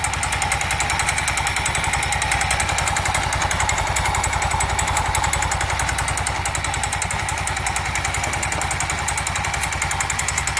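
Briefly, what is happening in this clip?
Yamaha Soul GT 125 scooter's single-cylinder four-stroke engine running steadily with the CVT cover removed, its drive belt and variator spinning in the open.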